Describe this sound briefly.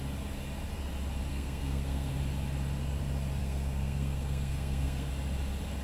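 Steady low drone of the Convair 580's two Allison 501 turboprop engines and propellers, with airflow noise, heard inside the cockpit on final approach.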